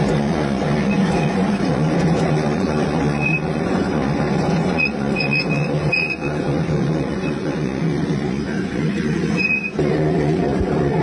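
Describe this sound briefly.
Motor-driven sugarcane crusher running steadily with a low hum, its rollers crushing cane stalks as they are fed in, with a few faint high squeaks.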